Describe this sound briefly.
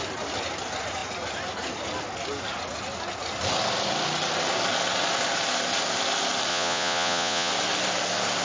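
Drag-racing car doing a burnout at the starting line.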